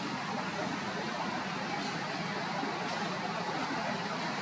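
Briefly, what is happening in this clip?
Steady outdoor background noise.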